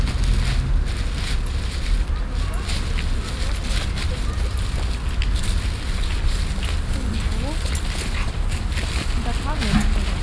cologne, stadtgarten, park, weg strassenseite
stereofeldaufnahmen im september 07 mittags
project: klang raum garten/ sound in public spaces - in & outdoor nearfield recordings